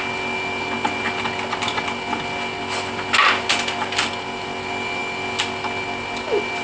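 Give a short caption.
Scattered knocks and clatters of things being handled on a plywood workbench, such as a power cord and plug set down.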